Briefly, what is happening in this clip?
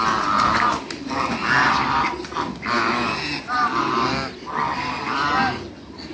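A flock of barnacle geese calling.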